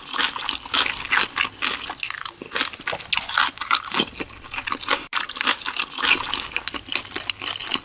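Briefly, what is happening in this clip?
Close-miked chewing of crunchy food in the mouth.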